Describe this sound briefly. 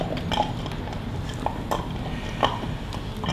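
Scattered light clinks and taps of small hard objects being handled, at irregular intervals over steady room noise.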